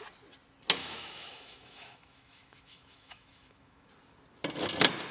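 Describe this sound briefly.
Cardboard packaging and a glass pane being handled.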